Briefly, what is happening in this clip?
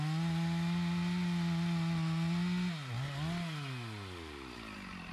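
Chainsaw held at full throttle, cutting into mahogany wood at a steady high pitch.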